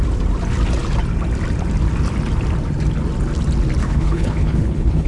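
Seawater sloshing and lapping among breakwater boulders: a steady watery wash over a continuous low rumble.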